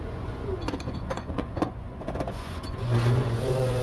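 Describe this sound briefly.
Orbital sander with 120-grit paper on a car's front fender, running in short runs with a steady hum and stopping and restarting several times.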